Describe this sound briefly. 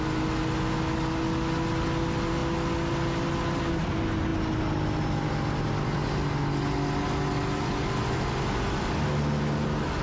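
Nissan VR38DETT 4.1-litre twin-turbo V6 race engine heard from inside the car's cockpit on a flat-out lap, running hard with several gear changes.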